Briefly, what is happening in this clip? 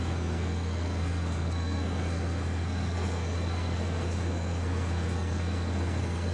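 Tractor engine running steadily at constant speed while pulling an International small square baler through a hay field.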